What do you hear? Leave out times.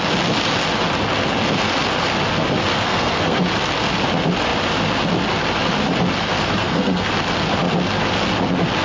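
Heavy rain falling on a car's roof and windscreen, heard from inside the moving car: a dense, steady hiss and patter that does not let up.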